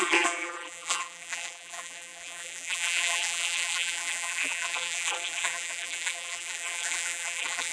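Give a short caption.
Fish pieces sizzling as they fry in oil in a steel kadhai, with scattered clinks of metal utensils against the pan.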